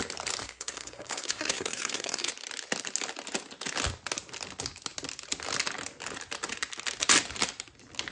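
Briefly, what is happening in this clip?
Clear plastic bag crinkling and rustling as it is handled and pulled off a boxed speaker by hand.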